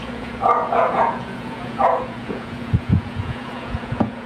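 A dog barking: a quick run of barks about a second in, then another bark about two seconds in, with a few low knocks later and a steady hum underneath.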